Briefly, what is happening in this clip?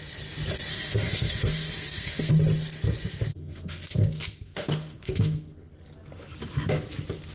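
Water running from a kitchen tap into a stainless steel sink while fruit is rinsed by hand, with repeated low thuds and knocks as the fruit is handled and set down in the sink.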